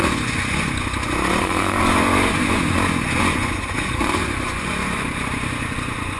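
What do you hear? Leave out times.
Dirt bike engine running and revving up and down over a rough trail, with scraping and clattering from the bike and brush.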